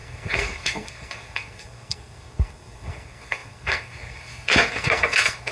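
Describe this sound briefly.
1987 Kmart Alaska ceiling fan running, with scattered light clicks and clinks throughout.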